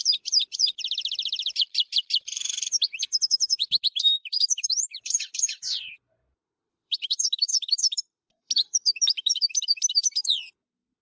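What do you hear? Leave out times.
European goldfinch singing.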